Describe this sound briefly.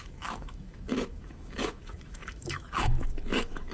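Close-miked chewing of crisp raw cucumber.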